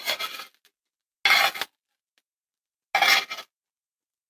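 Metal fork scraping chopped onion out of a glass bowl and against a frying pan, in three short scrapes about a second and a half apart.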